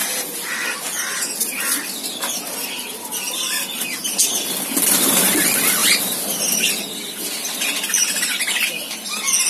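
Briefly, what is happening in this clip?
A flock of budgerigars chattering and chirping, with wings flapping in several bursts.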